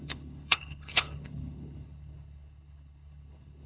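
Four sharp metallic clicks in the first second, about half a second apart, one ringing briefly, from handling the bolt-action rifle. A faint steady low hum follows.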